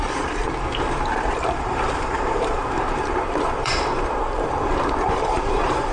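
A thin stream of white vinegar trickling from a glass measuring cup into hot milk in a stainless steel pot, the acid added little by little to curdle the milk. A single sharp click about four seconds in.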